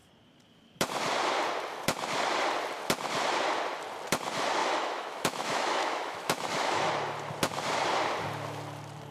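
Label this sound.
pistol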